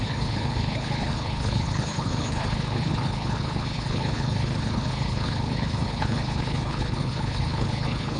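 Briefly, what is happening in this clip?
An engine running steadily at constant speed, a low even drone with no change in pitch.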